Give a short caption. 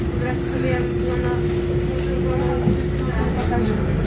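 City bus heard from inside the passenger cabin while driving.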